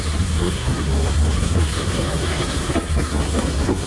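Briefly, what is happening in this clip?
Thai longtail boat under way: the engine's steady low drone, mixed with wind and rushing water.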